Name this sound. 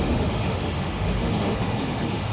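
background noise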